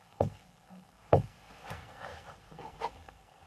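Marker pen knocking against a whiteboard: two short sharp knocks about a second apart, the second louder, then a few faint soft sounds.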